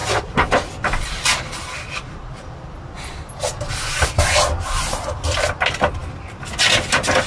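Sheets of paper rustling and scuffing as they are lifted from a stack, folded and pressed flat by hand, in short irregular rustles with a busier cluster near the end.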